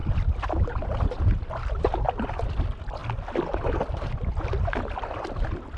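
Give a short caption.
Sea kayak being paddled across open water: paddle strokes splashing and water washing along the hull, with wind rumbling on the microphone in gusts.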